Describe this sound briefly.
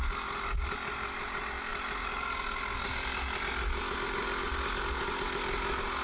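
Off-road motorcycle engine riding along a dirt track, its revs rising and falling again and again as the rider accelerates and changes gear.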